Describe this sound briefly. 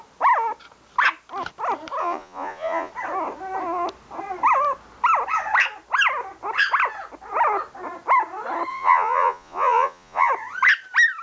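Very young puppy whimpering and yelping, a continuous string of short, squeaky, wavering cries.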